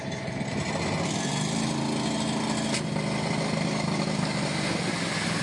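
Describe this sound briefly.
Engine-driven hot-water high-pressure washer running steadily, its spray hissing against a boat hull.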